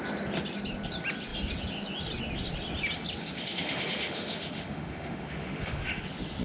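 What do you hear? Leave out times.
Background birdsong: many short, overlapping chirps and calls from wild birds throughout.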